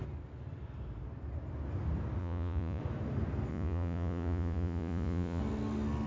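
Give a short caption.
Street traffic: car and motorcycle engines running and passing on a city avenue, with a steady low engine rumble.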